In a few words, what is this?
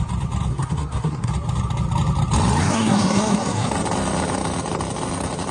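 car engine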